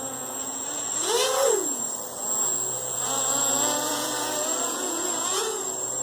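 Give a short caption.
QAV250 racing quadcopter's EMAX MT2204 brushless motors whining as they spin 5040 bullnose propellers.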